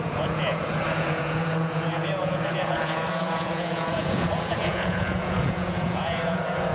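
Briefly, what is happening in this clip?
A pack of Mazda Roadster race cars passing under load, several engine notes overlapping and rising and falling as the cars go by.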